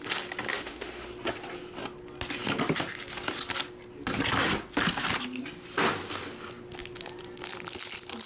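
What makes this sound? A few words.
foil wrapper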